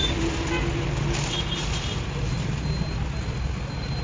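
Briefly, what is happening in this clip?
Road traffic running steadily past, with several short vehicle horn toots.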